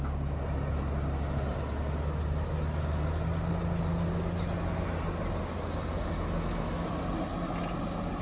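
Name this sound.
dump truck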